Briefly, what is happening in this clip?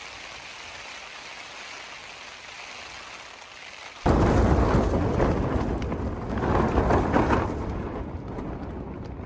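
Rain falling steadily on a tent's fabric, heard from inside the tent.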